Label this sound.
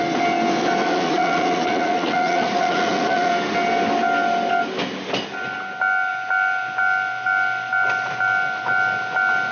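level crossing bell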